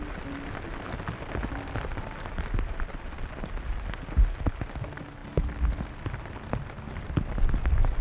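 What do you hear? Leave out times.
Steady rain falling, with many separate heavy drops striking close by.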